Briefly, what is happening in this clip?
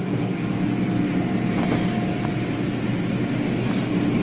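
Automatic car wash machinery running: the overhead cloth mitter curtain swinging back and forth over a soaped car, with steady motor hum and hissing water spray.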